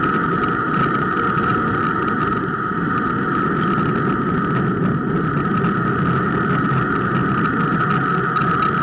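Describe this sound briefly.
Bicycle disc brake dragging on a steep descent: a steady squeal with the rushing of semi-metallic pads, carried loudly through the camera mount, over tyre and road rumble.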